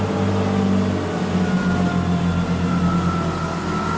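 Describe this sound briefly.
Chiltern Railways Class 165 Turbo diesel multiple unit pulling out of the platform.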